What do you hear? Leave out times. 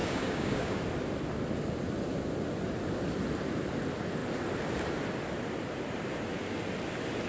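Ocean waves breaking and washing over a rocky, pebbly shore.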